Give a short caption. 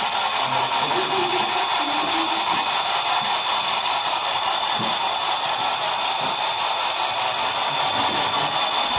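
Steady, even hiss with a faint, thin high-pitched whine running through it, and a few faint low sounds now and then.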